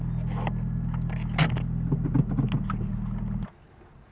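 Car engine idling, heard from inside the cabin, with a few clicks and knocks over it; the engine is switched off and cuts out abruptly about three and a half seconds in.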